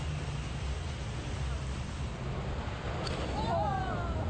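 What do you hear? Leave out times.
River-rapids raft ride running through churning water: a steady, loud rush with a heavy low rumble from the water and ride machinery.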